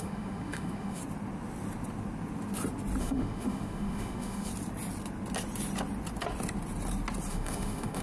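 Hands handling a plastic wall switch and unfolding a paper instruction leaflet: scattered light clicks and paper rustles, with two louder knocks about three and a half and six and a half seconds in, over a steady low hum.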